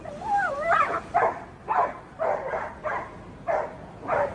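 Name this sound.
dog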